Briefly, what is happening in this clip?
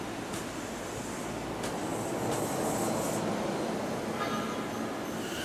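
Sotetsu electric train running close past a station platform.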